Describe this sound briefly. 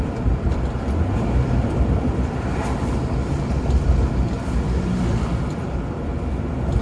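Steady road noise inside a Ford Crown Victoria cruising at city speed: the low rumble of its 4.6-litre V8 and the tyres on wet pavement, with a few brief thumps from bumps in the road.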